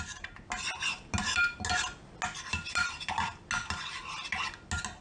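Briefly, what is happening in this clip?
Metal spoon stirring liquid sauce in a ceramic bowl: irregular strokes of scraping and clicking against the bowl's sides and bottom.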